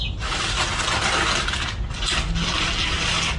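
Rustling and handling noises from plants and material being handled by hand, with one sharp click about two-thirds of the way through.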